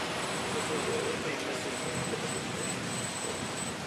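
Steady background noise of road traffic, an even rumble and hiss with a faint high whine coming and going.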